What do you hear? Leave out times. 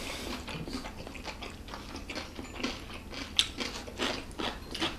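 Close-up eating sounds of chapagetti black-bean noodles and side dishes: chewing, crunching and small clicks.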